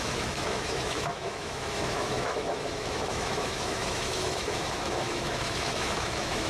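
A load of rock pouring off the tipped bed of a giant mining dump truck: a steady, dense noise of tumbling rock and gravel.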